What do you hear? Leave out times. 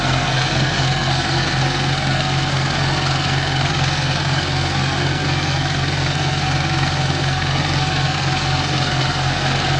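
Massey Ferguson tractor's diesel engine idling steadily.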